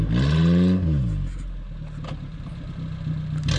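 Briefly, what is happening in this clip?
Suzuki Samurai's engine revving hard under load in three pushes, pitch climbing and falling each time.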